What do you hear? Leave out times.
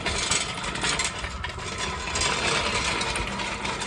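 Engine stand loaded with a Dodge M37 cast-iron engine block being rolled on its casters across concrete, rattling.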